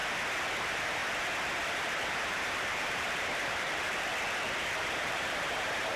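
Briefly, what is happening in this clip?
Large stadium crowd cheering and clapping in a steady, unbroken wall of noise, so loud that the recording sounds harsh and overloaded.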